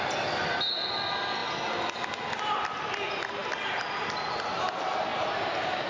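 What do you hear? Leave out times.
Basketball dribbled and bouncing on a hardwood gym floor, amid a steady mix of shouting players and spectators that echoes around the large hall.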